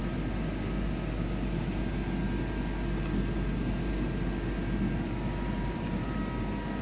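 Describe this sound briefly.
DMG CNC lathe running, a steady machine drone with a low hum and several thin high whining tones.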